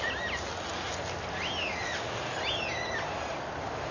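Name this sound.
cockatoo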